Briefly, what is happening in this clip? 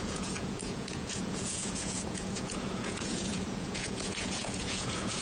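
Yu-Gi-Oh trading cards being handled and laid down on a tabletop: faint, scattered rustles and light clicks.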